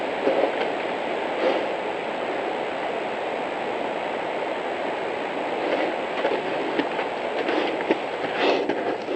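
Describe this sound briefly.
Camera-trap recording: a steady rushing noise.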